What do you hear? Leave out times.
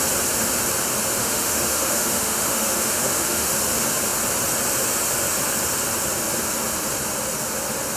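Diesel engines of a Vögele Super 2100-3i asphalt paver and a tipper truck running while the truck tips its load into the paver's hopper.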